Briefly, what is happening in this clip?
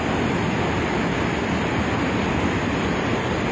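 Dudhsagar Falls, a large waterfall, giving a loud, steady rush of falling water with no let-up.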